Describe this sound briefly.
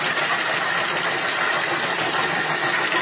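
A running spring cone crusher with rock pouring into its crushing chamber makes a loud, dense, steady noise of stone and machinery.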